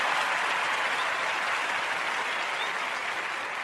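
Audience applause, a dense steady clapping that slowly fades and then cuts off suddenly at the end.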